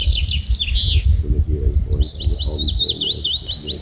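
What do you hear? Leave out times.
Male willow warbler singing: runs of quick, high, sweet notes, the phrase ending on lower notes.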